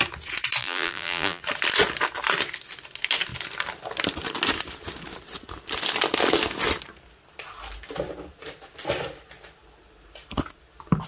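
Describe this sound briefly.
Clear plastic shrink-wrap being torn open and crinkled by hand, in several spells of rustling with scattered handling clicks between them.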